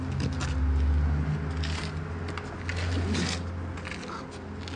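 A low steady droning rumble with a few faint scuffs and rustles on top.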